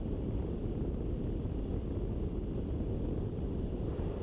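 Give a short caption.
Steady rush of air around a glider's cockpit canopy in flight, with heavy low wind buffeting on the microphone.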